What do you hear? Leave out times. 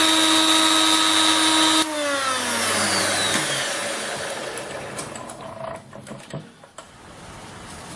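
A small lathe and a 400-watt HILDA tool post grinder with a carbide ball burr running together, enlarging the bore of a brass part: a steady high motor whine.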